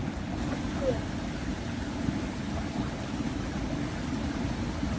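Steady rushing of a small river flowing nearby, with one short chirp about half a second in.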